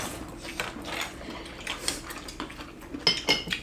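Chopsticks and metal spoons clinking and scraping against bowls and a hotpot pan during a meal, in scattered light clicks with a few brief ringing clinks near the end.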